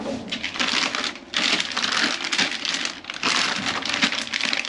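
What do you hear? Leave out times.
Plastic snack packaging and trash bags crinkling and rustling as they are picked up and shifted.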